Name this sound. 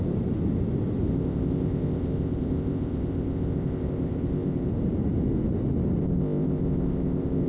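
ocean surf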